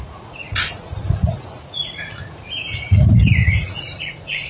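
Songbirds chirping faintly, with a falling whistle near the end. Two bursts of high hiss, each about a second long, come about half a second in and again around the middle, with a brief low rumble just before the second.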